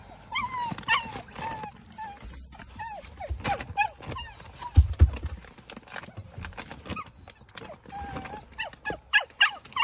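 A puppy whining and whimpering in a string of short, high, wavering cries. There is a dull low thump about four and a half seconds in.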